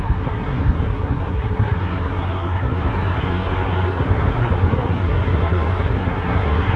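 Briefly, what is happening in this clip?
Steady low rumble of distant engines in port traffic, an even drone with no distinct events.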